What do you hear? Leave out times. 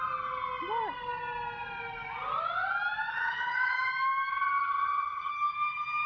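Several emergency-vehicle sirens wailing at once, their pitches rising and falling out of step with one another.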